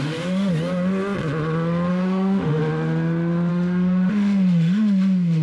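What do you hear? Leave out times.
Rally car engines revving hard through the gears as the cars pass at speed, the pitch climbing with each gear and dropping at every shift, over and over.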